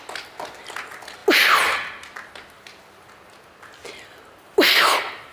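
A woman's forceful cough-like blows of breath, twice about three seconds apart, each a sharp hissing huff that drops in pitch and dies away within half a second.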